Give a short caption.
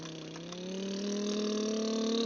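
A person's voice imitating a vehicle engine for a toy van.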